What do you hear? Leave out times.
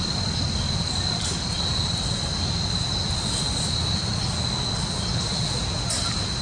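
Steady, high-pitched insect trill holding one pitch throughout, over a low steady rumble.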